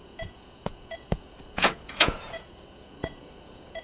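Bedside patient monitor beeping at a steady pulse, about one and a half short beeps a second, with footsteps and a couple of louder knocks about one and a half seconds in.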